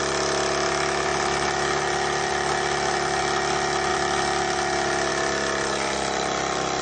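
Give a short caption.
Jensen 25GR toy steam engine running under steam.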